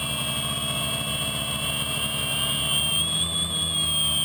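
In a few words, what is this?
quadcopter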